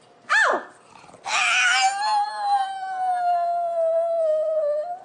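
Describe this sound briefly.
Pug howling: a short howl, a brief falling one.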